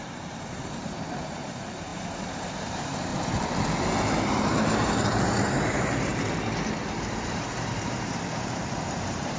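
Electric quad bikes driving over packed snow: a steady running noise that grows louder from about three seconds in as they come closer.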